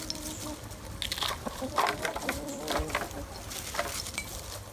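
Chickens scratching and pecking through dry leaf litter: a busy string of short rustles and clicks, with soft clucking mixed in, loudest around two seconds in.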